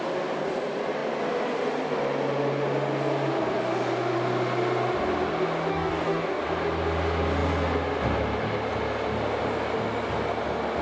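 Moscow Metro train running, a steady rumble with a low hum that shifts in pitch in several steps.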